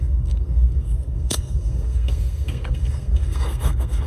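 A single sharp click about one and a half seconds in, then a Memento marker's felt tip scratching short strokes across a sheet of paper near the end, over a steady low hum.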